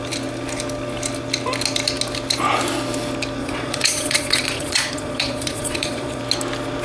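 Screwdriver backing a small screw out of a steel padlock body, with irregular small metallic clicks and scrapes as the screw turns and the lock is handled.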